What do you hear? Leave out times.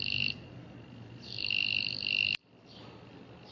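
The 5-volt buzzer of a 2N2222 Darlington-pair non-contact voltage tester beeping in three short, high-pitched bursts.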